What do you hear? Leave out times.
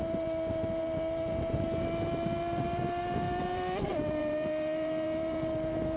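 Sport motorcycle engine running at a steady cruising speed, heard from the bike itself, with heavy wind rush over the microphone.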